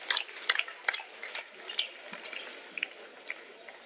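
Scattered applause from the arena crowd, thinning out and growing fainter.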